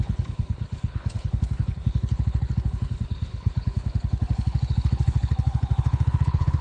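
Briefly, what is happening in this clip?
BMW G 310 GS single-cylinder motorcycle engine running as the bike is ridden off-road.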